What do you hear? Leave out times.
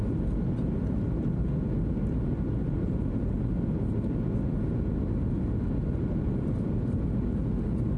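Steady cabin noise of a jet airliner on final approach with its flaps extended: a low, even rumble of engines and airflow, with faint steady engine tones on top.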